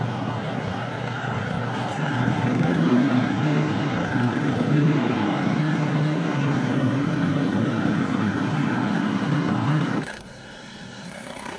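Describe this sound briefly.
Small gasoline engine running steadily.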